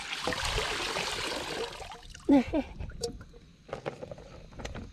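Water pouring and splashing for about two seconds, then a short, loud pitched sound and a few light clicks and knocks.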